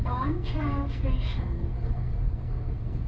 Huácuì Bridge, Banqiao District, New Taipei City - On the train